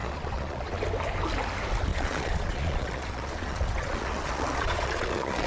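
Small sea waves washing against shoreline rocks, a steady wash of water noise, with wind rumbling on the microphone underneath.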